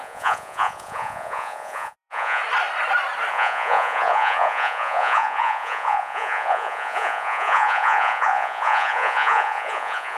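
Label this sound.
dog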